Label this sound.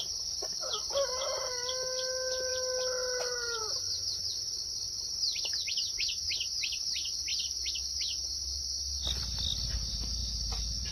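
rooster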